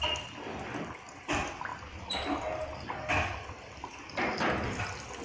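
Gujiyas deep-frying in hot oil over a medium flame: a steady soft sizzle of bubbling oil, broken by a few irregular sharp pops and crackles.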